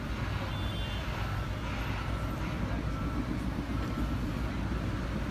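Diesel engine of a John Deere compact excavator running steadily, a continuous low rumble.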